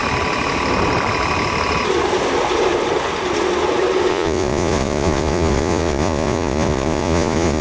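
Tractor engine and tractor-driven threshing machine running with a steady mechanical drone, in a few short clips that cut abruptly one after another.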